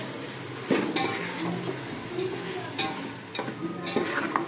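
A spoon stirring and scraping through tomatoes, potatoes and curry leaves frying in a pan of onion and ginger-garlic paste, over a steady sizzle, with a few sharp knocks against the pan.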